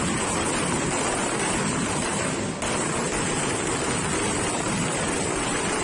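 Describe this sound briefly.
Ground firework fountains spraying sparks: a loud, steady rushing hiss with no separate bangs, dipping briefly a couple of times.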